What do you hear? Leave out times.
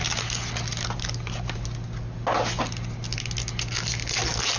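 Trading-card packaging being handled and opened: scattered clicks and taps of cardboard boxes and packs.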